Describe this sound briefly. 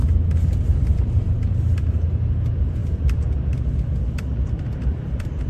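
Steady low rumble of a car driving over a snow-packed road, engine and tyre noise heard from inside the cabin, with scattered faint clicks.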